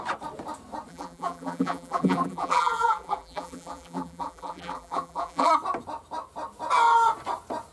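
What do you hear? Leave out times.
Hens clucking in a nest box.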